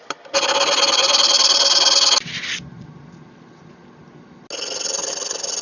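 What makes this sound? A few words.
knife sharpener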